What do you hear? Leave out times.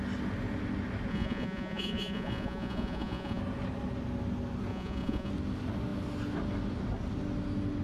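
Case 145D zero-swing excavator's diesel engine running steadily under working load, heard from inside the cab, with hydraulic tones rising and fading as the boom digs and swings to load a dump truck.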